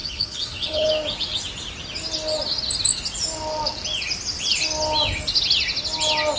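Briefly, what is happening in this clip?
Birdsong from several birds: quick chirps and trills throughout.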